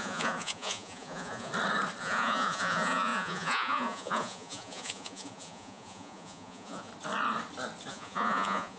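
Five-week-old Labrador puppies play-fighting, yapping and growling in bursts about one to four seconds in and again near the end, with short sharp clicks in between.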